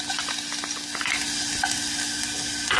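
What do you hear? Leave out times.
Minced garlic frying in hot oil in a small nonstick saucepan: a steady sizzle with scattered sharp pops, under a low steady hum.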